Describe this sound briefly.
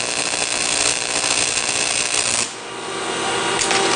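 AC TIG welding arc from a Miller Syncrowave 250DX on 1/16-inch aluminum.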